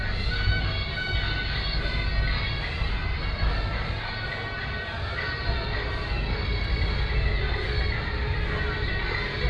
Yi 2nd Rd., 基隆市 - Variety show
Festivals, Walking on the road, Variety show, Keelung Mid.Summer Ghost Festival
Keelung City, Taiwan, 16 August 2016, 20:20